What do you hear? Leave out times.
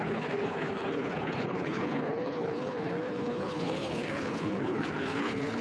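Several supersaloon race cars lapping a dirt speedway oval, their big V8 engines running hard.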